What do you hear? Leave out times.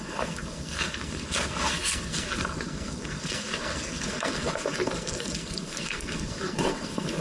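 Irregular wet squelches, sloshes and scrapes of mud and water as workers wade and dig in a waterlogged pond bed, with a few sharper knocks scattered through.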